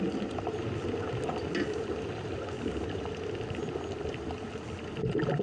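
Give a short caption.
Scuba diver breathing through a regulator underwater.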